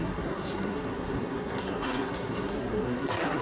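Front drawer of a DNP DS620 photo printer being unlatched and slid out: a sharp click at the start, a few faint knocks, then a louder clatter near the end, over a steady background noise.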